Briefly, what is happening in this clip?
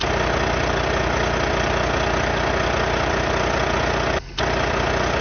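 An engine idling steadily.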